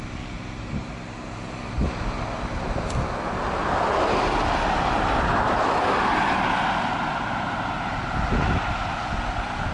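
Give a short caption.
Road traffic at a street intersection: cars and pickup trucks driving past one after another, each a swelling and fading rush of tyre and engine noise.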